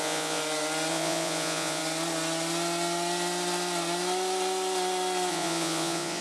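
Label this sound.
chainsaw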